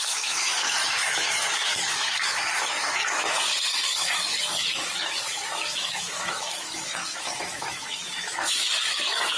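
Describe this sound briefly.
Chili-marinated fish pieces sizzling in hot oil.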